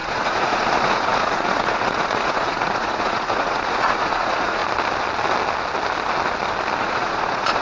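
Steady rain falling, a continuous patter with a few sharper drop hits, about four seconds in and again near the end.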